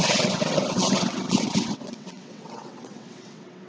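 Blackboard duster rubbed across a chalkboard in several quick scrubbing strokes, erasing the writing. The strokes stop about halfway through.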